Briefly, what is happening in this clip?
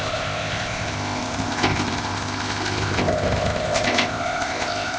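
John Deere 5050E tractor's diesel engine running under load while its front-mounted blade scrapes soil, its pitch drifting up and down.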